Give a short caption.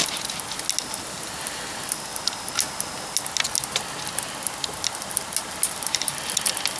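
Wood fire crackling inside a small homemade wood stove made from a 5-litre beer keg, with irregular sharp pops and snaps over a faint steady hiss.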